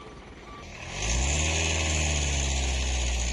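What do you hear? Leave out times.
Reversing beeper on a Mitsubishi Colt Diesel box truck sounding at a steady pace over its idling diesel engine.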